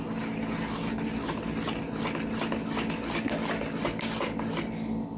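A plastic stick stirring thick homemade liquid soap in a plastic basin: faint stirring with a few light clicks of the stick against the basin, the sharpest a little past three and a half seconds in.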